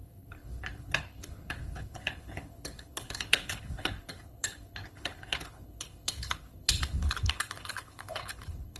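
Metal spoon stirring a thick sauce in a small glass bowl, clinking and scraping against the glass in quick, irregular ticks.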